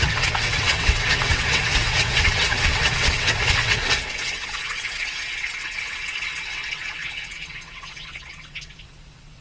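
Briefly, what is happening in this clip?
Direct-drive front-loading washing machine heard from inside its drum: the motor's steady hum under water and wet laundry sloshing as the drum turns.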